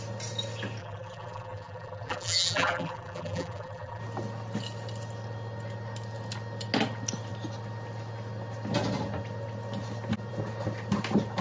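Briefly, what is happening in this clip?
Scattered kitchen clinks and knocks of glass and metal over a steady low hum.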